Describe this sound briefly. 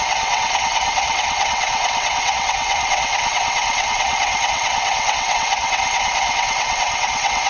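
Electric starter motor cranking a Clarke FG5100ES petrol generator's 13 hp engine with the choke on, run from jump leads because the battery is dead.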